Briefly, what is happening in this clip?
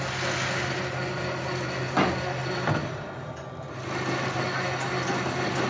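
Manual metal lathe running with a steady motor hum.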